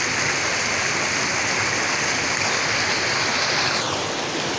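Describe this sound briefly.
Water rushing and splashing steadily as a stream pours over a small weir.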